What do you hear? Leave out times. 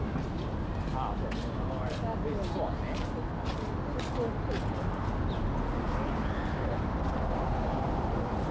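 City street ambience: traffic running along the avenue and passers-by talking.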